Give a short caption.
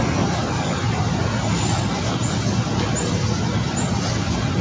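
Steady low hum of street traffic.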